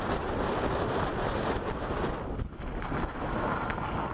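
Wind buffeting the microphone during a downhill ride on a gravel trail, a loud rumbling rush that eases a little about halfway through.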